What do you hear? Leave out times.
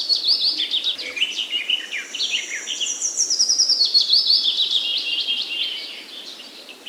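A small bird singing faintly in two long phrases of quick, high chirps and trills.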